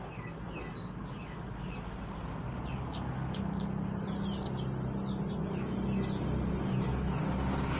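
A motor vehicle's engine hum growing louder as it approaches, loudest near the end, over small birds chirping throughout. A few sharp clicks come a little past two and a half seconds in.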